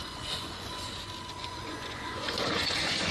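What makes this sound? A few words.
RC car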